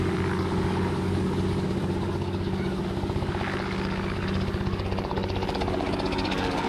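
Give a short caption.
Robinson R44 Raven II helicopter making a low pass overhead: its Lycoming IO-540 flat-six engine and main rotor blade chop.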